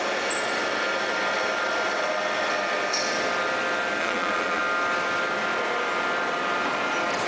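Steady drone of heavy forging-shop machinery, with several steady whining tones over a dense noise and no hammer blows.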